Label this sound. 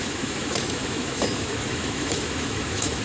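knocking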